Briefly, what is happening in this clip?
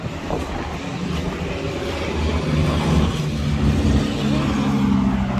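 A motor vehicle's engine running.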